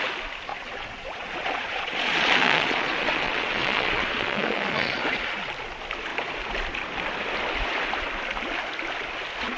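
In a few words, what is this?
water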